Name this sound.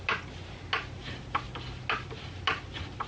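hand tools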